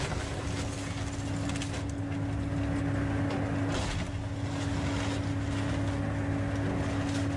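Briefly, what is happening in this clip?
Hydraulic excavator demolishing a wood-frame house: its diesel engine hums steadily while the bucket tears and crushes timber siding and framing, with repeated sharp cracks and splintering of wood.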